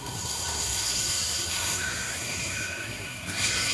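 Heavy industrial machinery rumbling with a hiss, and from about halfway a run of short, repeating warning beeps like a crane or vehicle motion alarm.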